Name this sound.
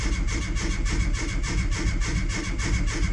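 starter motor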